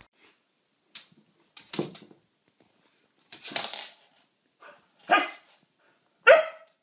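A husky barking in short, separate calls, roughly one a second, several times over.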